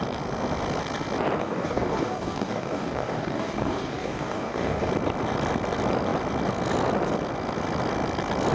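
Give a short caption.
Radio-controlled model airplane's motor and propeller running through takeoff and flight, heard from on board.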